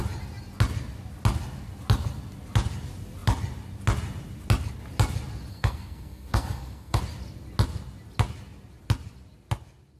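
A basketball being power-dribbled hard on an outdoor court, giving a steady bounce about every two-thirds of a second. The last few bounces fade out near the end.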